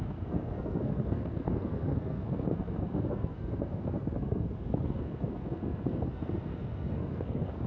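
Wind buffeting the microphone of a camera on a paraglider in flight: a steady, low rushing noise.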